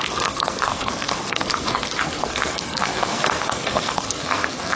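Newborn Boston Terrier puppy suckling at its mother's teat: faint, irregular wet smacking clicks, several a second.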